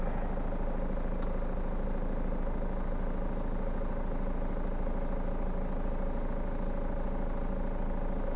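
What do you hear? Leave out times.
Car engine idling, a steady low hum heard from inside the cabin, with a few single clicks.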